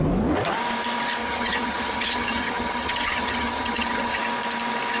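Scattered faint metallic clicks and ticks of a Torx T20 driver backing screws out of a cooktop's sheet-metal cover. The sound is thin, with the low end cut away, and a faint steady tone runs under it.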